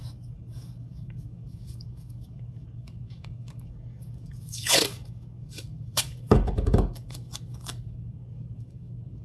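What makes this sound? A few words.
tape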